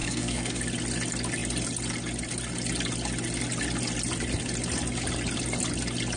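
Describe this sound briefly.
Aquarium filter return water trickling and splashing steadily into the tank's surface, over a steady low hum from the running pump.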